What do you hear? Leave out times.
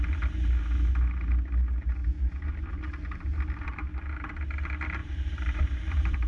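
Rushing wind on a hang glider's wing-mounted camera in gliding flight: a loud, steady low rumble with a fluttering hiss over it.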